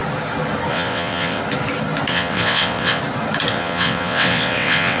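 A metal spoon scooping desi ghee out of a container into an aluminium kadai, clicking and scraping against the container and pan in quick, irregular taps that start about a second in, over a steady low hum.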